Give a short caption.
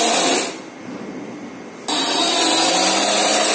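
Kid's electric scooter's small DC motor driving the rear wheel through its chain, powered straight from the charging adapter.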